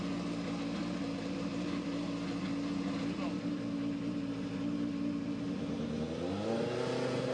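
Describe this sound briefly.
Osella PA9/90 Alfa Romeo race car engine idling steadily.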